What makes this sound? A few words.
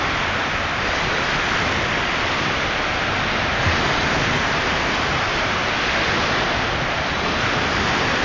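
waves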